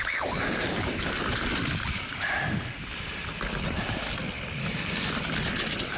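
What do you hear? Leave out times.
Mountain bike rolling down a dirt singletrack: tyre noise on the trail and wind on the microphone.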